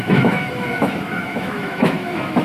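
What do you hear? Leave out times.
Iyotetsu streetcar running on street track, heard from inside the cab: steady running noise with irregular wheel knocks over rail joints.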